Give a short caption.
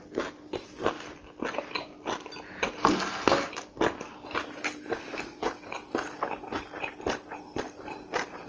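Close-miked chewing of a mouthful of crispy pan-fried chicken tail wrapped in a lettuce leaf: a quick, irregular run of crunches.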